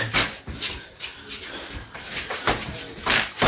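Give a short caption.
Sparring with boxing gloves: scattered sharp slaps of punches and kicks landing.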